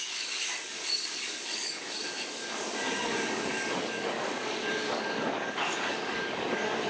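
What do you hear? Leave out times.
Freight train of tank cars and covered hoppers rolling past close by, with steel wheel squeal and rail clatter.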